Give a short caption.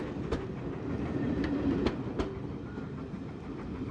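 BR Standard Class 9F 2-10-0 steam locomotive pulling away with a train.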